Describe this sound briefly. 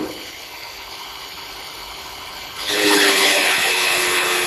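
Cordless angle grinder cutting into the sheet-steel cover of a distribution board enclosure, a steady whine with a hiss of metal being cut.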